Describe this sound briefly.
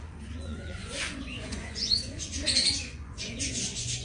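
Scissors snipping through a black francolin's wing feathers, several short crisp cuts mixed with feather rustling, while birds give short chirps.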